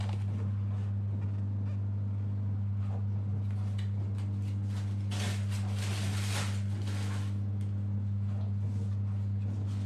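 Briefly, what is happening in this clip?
A steady low hum.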